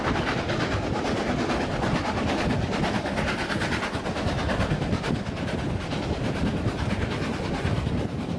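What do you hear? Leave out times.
Two GWR Castle class 4-6-0 steam locomotives double-heading a train and working hard up a steep gradient, heard from an open carriage window: their exhaust over the clatter of the coach wheels on the rails.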